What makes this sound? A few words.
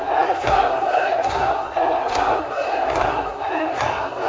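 chest-beating crowd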